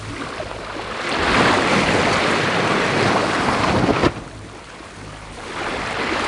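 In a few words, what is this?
water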